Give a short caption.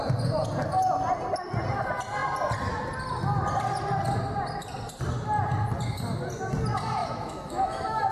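Basketball bouncing on a hardwood gym floor during a game, with players' voices calling out, echoing in a large sports hall.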